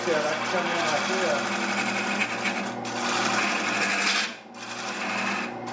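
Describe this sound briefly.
Wood lathe spinning a bowl blank while a gouge cuts into it.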